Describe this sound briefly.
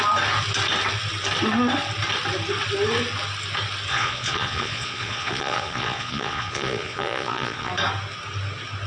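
Plastic spatula scraping and tapping a nonstick frying pan, stirring food frying in oil with a light sizzle.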